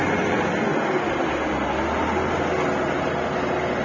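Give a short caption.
Komatsu GD535 motor grader's diesel engine running as the grader drives past and moves away, its loud, steady note easing off slowly.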